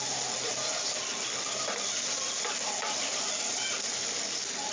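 Marinated quail pieces sizzling steadily as they shallow-fry in hot oil in a pan. A few faint clicks come around the middle as a spoon turns the pieces over.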